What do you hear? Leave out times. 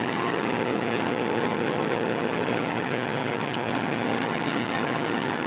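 Two diesel-electric freight locomotives running past close by, hauling a train of hopper wagons: a steady loud engine drone with a few held tones through it and occasional sharp clicks from the wheels on the rails.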